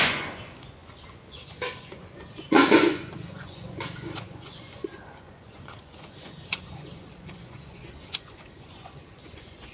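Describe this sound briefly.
A person eating by hand, close to the microphone.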